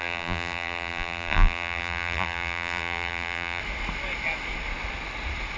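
Steady rush of river water around a kayak on the Youghiogheny, with one sharp knock about one and a half seconds in and a couple of faint clicks.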